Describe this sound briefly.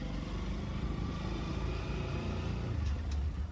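Motorcycle engine running steadily as the bike rides off.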